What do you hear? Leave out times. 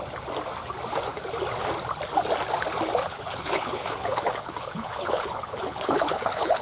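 Water trickling and splashing.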